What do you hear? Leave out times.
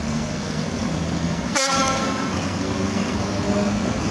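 Czech class 754 diesel-electric locomotive pulling away with a passenger train, its engine note rising steadily as it accelerates.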